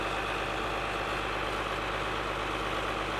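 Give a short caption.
Big tractor diesel engines running steadily at idle, led by a County 1184 TW four-wheel-drive tractor.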